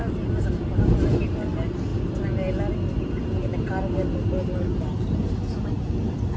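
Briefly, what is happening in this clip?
Vande Bharat Express electric multiple unit running at speed, heard inside the passenger coach: a steady low rumble, with indistinct passenger voices in the background.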